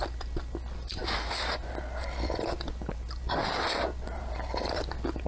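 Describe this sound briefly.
Close-miked eating.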